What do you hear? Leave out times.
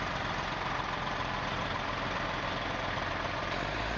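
1995 Peterbilt 377 truck tractor's diesel engine idling steadily.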